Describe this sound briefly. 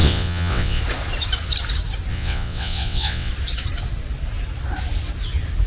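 Nylon webbing tree straps and hammock fabric being handled and pulled around tree trunks.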